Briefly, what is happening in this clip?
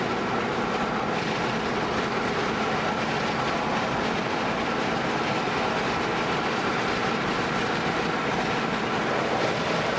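Steady driving noise of a moving car: tyre and road rumble with a low engine drone, unchanging throughout.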